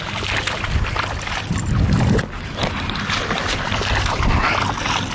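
Water moving around a kayak hull with wind on the microphone, scattered clicks and knocks and a sharp click about two and a half seconds in, and a hooked fish splashing at the surface near the end.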